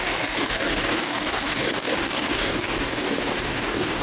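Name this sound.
stream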